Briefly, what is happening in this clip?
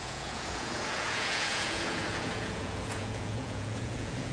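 Street traffic noise over a steady low hum.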